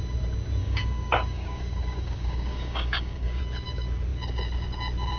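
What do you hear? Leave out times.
Meeting-room tone.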